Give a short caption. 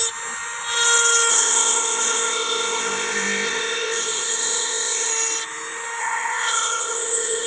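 Handheld mini electric grinder used as an engraving tool, running at high speed with a steady high whine. A harsher grinding hiss rises and falls as the small bit cuts letters into a stone gravestone plaque.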